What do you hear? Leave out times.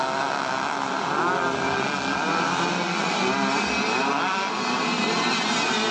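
Several RC racing powerboats running flat out together on two-stroke chainsaw and brushcutter engines: a layered engine whine at several pitches at once, with the pitch sweeping up and down a few times as boats pass and turn.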